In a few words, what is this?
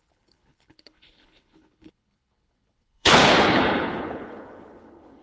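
gunshot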